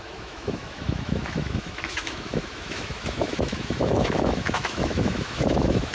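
Wind buffeting the microphone in irregular low rumbling gusts, growing stronger in the second half.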